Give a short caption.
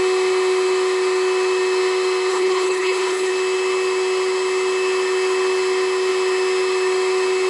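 Electric meat grinder, more than 30 years old, running noisy and steady with a high motor whine while stuffing sausage casing.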